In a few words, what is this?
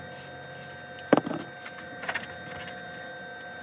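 welder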